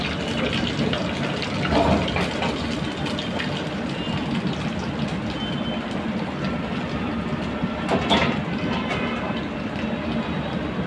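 Breaded paneer patty deep-frying in hot oil in a steel kadai: a steady sizzle and bubbling of the oil, with brief louder spurts about one and a half seconds in and again about seven and a half seconds in.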